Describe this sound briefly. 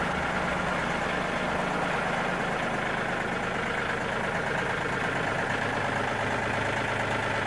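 Yanmar CT226 crawler tractor's diesel engine idling steadily.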